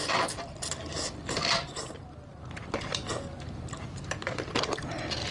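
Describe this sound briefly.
Close-miked eating sounds: slurping curry noodle soup and chewing, with utensils and tongs clinking against bowls and a metal wok in irregular sharp clicks and smacks.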